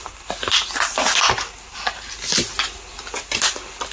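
Photocards and plastic card sleeves being handled: a run of short rustles and clicks, busiest about a second in, with another sharp one near the end.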